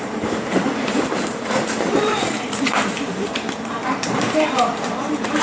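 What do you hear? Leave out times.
Items being packed back into a handbag.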